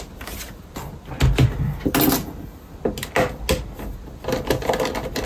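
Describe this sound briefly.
Irregular plastic clicks, taps and knocks as a handheld diagnostic scan tablet is handled, turned over and set down on a table, with light rubbing between them.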